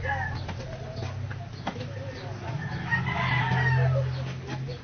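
A rooster crows once, about three seconds in, over a steady low hum.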